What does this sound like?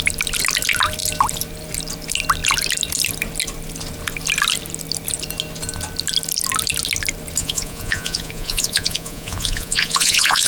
Sound effects > Human sounds and actions
Hands through water in ceramic bowl.
Moving my hands through water in a ceramic wash basin, no running water. Hands rub together, flicking fingers at the end of the clip. You can hear the ringing of fingernails against the ceramic bowl. Recorded in studio.
basin, bowl, bucket, ceramic, clean, dip, drip, fashioned, fingers, flick, fluid, hand, hands, manipulate, old, rub, slosh, wash, water